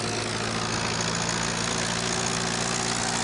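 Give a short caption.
Ursus tractor's diesel engine running steadily under way, heard from the driver's seat beside the upright exhaust stack.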